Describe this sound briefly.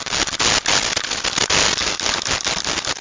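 Hand touch-up sanding of a CNC-cut Baltic birch plywood sign with a sanding sponge: a steady scratchy scraping of quick back-and-forth strokes.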